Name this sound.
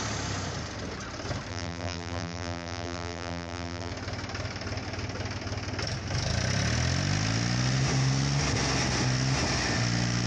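tractor engine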